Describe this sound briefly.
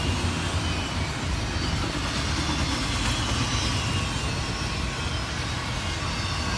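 Two Norfolk Southern GE ES40DC diesel-electric locomotives pass close by, their V12 diesels running under load.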